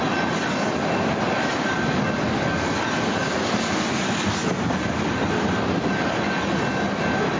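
Freight train of tank cars rolling past close by: a loud, steady rumble and rattle of steel wheels on rail, with a thin steady high-pitched ring running through it.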